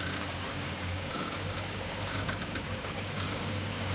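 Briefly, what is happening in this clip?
Towboat's engines running at low speed with a steady hum, and water washing along the hulls.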